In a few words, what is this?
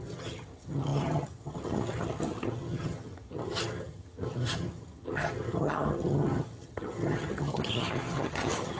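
dog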